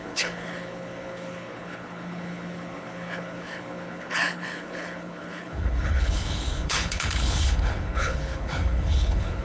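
Pained gasps and heavy breathing from a person who has just been shot, a few sharp intakes standing out. A low, steady rumble comes in suddenly about five and a half seconds in and is the loudest sound after that.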